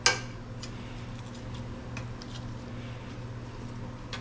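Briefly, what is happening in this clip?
Metal tongs clinking and scraping against a metal skillet as shrimp and bread are moved around in it, about seven sharp clinks at irregular intervals. Underneath runs the steady low hum of the kitchen exhaust fan.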